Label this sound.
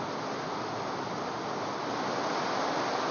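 rain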